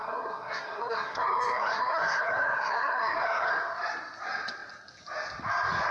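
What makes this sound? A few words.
dog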